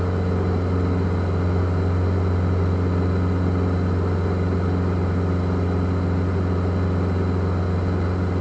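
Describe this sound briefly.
Diamond DA40's piston engine and propeller droning steadily, heard from inside the cockpit.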